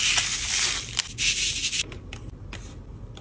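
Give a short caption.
Diamond-painting kit being handled.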